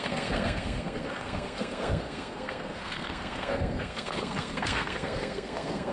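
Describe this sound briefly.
E-mountain bike descending wet, rocky, muddy singletrack: tyres running and splashing through mud and puddles, with irregular knocks and rattles as the bike hits rocks, and wind on the microphone.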